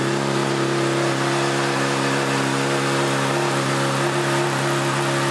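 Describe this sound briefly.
A 2007 Honda CBR600RR's inline-four engine idling steadily through an aftermarket Yoshimura exhaust.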